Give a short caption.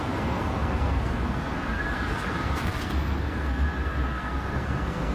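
Steady roar of urban traffic noise.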